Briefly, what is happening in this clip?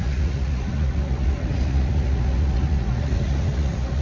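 Inside a moving van's cab: steady low engine and road rumble, with tyre noise from the wet road.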